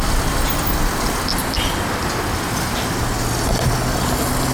Boulder, CO, USA - Gas Station